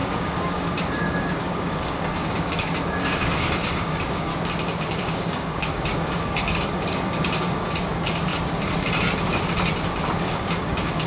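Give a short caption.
Scania N94UD double-decker bus's five-cylinder diesel engine pulling at speed, heard from the upper deck along with road noise and rattling of the seats and fittings.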